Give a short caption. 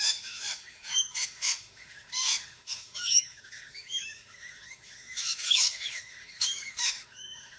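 A flock of rainbow lorikeets squawking and chirping.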